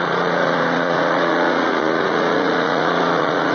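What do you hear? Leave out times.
Harbor Freight Predator 173cc, 6 hp vertical-shaft engine running steadily on propane, driving the generator's alternator.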